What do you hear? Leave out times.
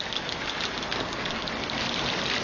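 Fishing reel being cranked to bring a jig back in.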